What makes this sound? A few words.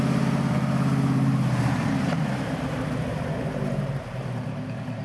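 truck engine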